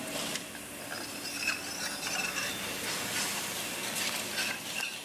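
Steady running-machinery noise of a machine shop, with scattered light metallic clinks and ticks from steel parts being handled while a hydraulic chuck is fitted onto a lathe spindle.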